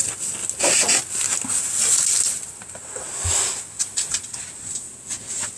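Scrapes, rustles and small clicks of wooden arrows being handled and pulled from a polystyrene foam target, with a louder scrape about half a second in.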